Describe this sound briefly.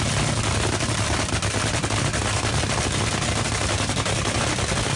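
Top Fuel dragster's supercharged, nitromethane-burning Hemi V8 running at a steady idle after fire-up: a loud, rapid, crackling firing that holds even throughout.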